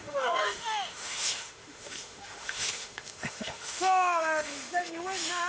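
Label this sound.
scythe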